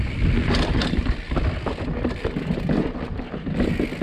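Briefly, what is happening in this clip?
Specialized Status mountain bike riding fast downhill over rock slab and dirt: continuous tyre rumble with the bike rattling and clattering over bumps, and several harder knocks from bigger hits.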